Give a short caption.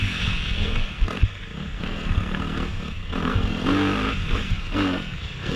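Motocross dirt bike engine ridden hard, heard from on the bike, its note rising and falling over and over as the rider revs out and backs off through the track's jumps and turns.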